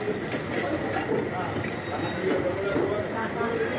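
Indistinct background voices over a steady, noisy din, with a faint constant high tone running through it.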